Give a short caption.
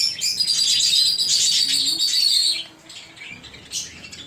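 Caged pet birds in a home aviary chirping and chattering constantly in many short, high calls.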